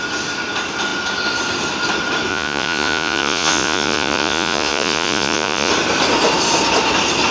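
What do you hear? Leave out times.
Subway train on an elevated steel structure running past without stopping.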